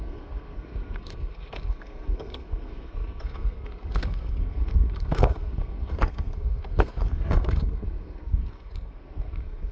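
Wind rumbling low on the microphone in a small open boat, with several short clicks and taps in the middle as gloved hands handle fishing line and a lure.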